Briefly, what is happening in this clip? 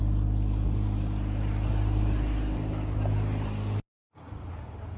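Canal tour boat's motor running with a steady low drone, heard from aboard the boat.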